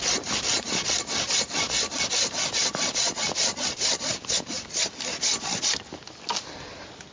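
Hand saw cutting through a light, dry-ish dead branch for firewood, in fast, even strokes of about four a second. The sawing stops about six seconds in, followed by a single small knock.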